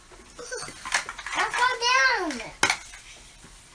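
Large plastic toy building blocks clacking and knocking together, with two sharp knocks standing out. In the middle a small child gives one wordless call that rises and falls in pitch.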